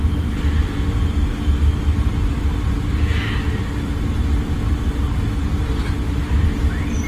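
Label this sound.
tram door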